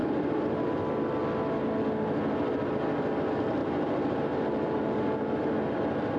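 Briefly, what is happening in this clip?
EMD GP9 diesel-electric locomotive's two-stroke V16 567 engine running steadily while pulling the train, heard from the cab.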